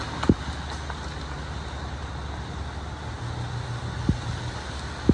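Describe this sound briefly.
Pickup truck engine running with a steady low rumble, and four short, sharp thumps scattered through.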